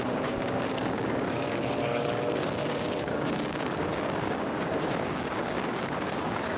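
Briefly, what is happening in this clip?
Steady, loud rush of wind and road noise from a car driving at speed, with wind buffeting the microphone.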